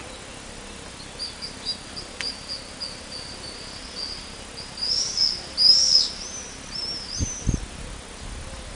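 A small bird singing: a thin, high trill, then louder warbling chirps that bend up and down in the second half. Two short low bumps come near the end.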